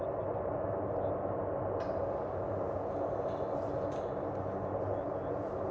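Steady drone of many military transport aircraft engines, C-130 turboprops among them, as the aircraft taxi in a close formation.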